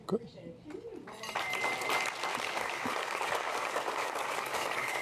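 Audience applause breaking out about a second in and holding steady, after a few faint spoken words and a single knock.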